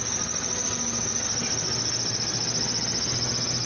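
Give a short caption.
High-speed heater mixer for plastic compounding running with an empty stainless bowl.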